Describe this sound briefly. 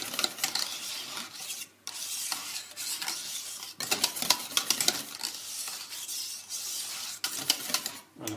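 Wire whisk beating thick, freshly cooked crème pâtissière in a stainless steel saucepan, its wires rapidly clicking and scraping against the pan.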